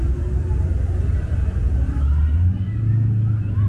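A car engine runs close by with a deep, steady rumble, its pitch stepping up slightly past the middle as the revs rise. Voices of passers-by are heard faintly over it.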